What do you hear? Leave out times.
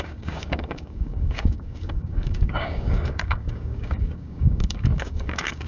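Paper and cardboard packaging being handled, giving scattered rustles and crinkles.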